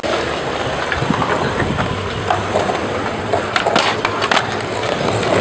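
Skateboard wheels rolling over a concrete skatepark, a steady rough rumble, with a few sharp clacks about three and a half to four and a half seconds in.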